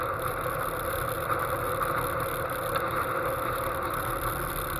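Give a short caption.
Engine and road-and-wind noise of an open-cockpit Westfield sports car on the move, heard from the driver's seat.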